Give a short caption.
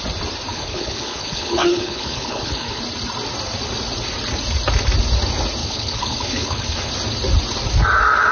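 Cattle mooing.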